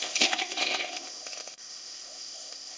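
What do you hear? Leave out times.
Steady high-pitched drone of insects.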